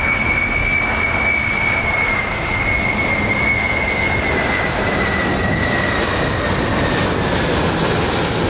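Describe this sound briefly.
Four General Electric CF6 turbofan engines of a Boeing 747-200 (VC-25A) on landing approach, running with a steady, loud jet noise.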